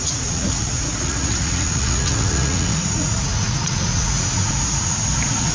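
Steady low engine-like hum of a motor vehicle running, with a constant high-pitched drone above it.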